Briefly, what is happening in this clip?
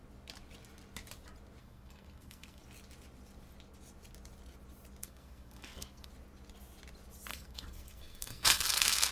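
Plastic wrapper of a trading-card pack being torn open and crinkled, in two bouts of crackling.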